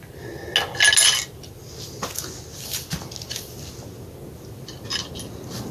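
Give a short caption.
River cane shafts knocking and clattering together as they are picked through.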